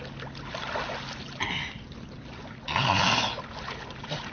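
Pond water splashing and sloshing as a person wades and hauls a wooden rope-strung cot out of the water. There is a short splash about two seconds in and a longer, louder one around three seconds.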